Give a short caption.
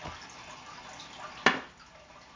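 A broom dropped to the floor.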